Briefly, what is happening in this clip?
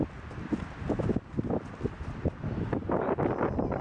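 Paint-smeared boxing gloves repeatedly smacking bare skin, with irregular thuds and feet shuffling on dry grass, and voices grunting and laughing.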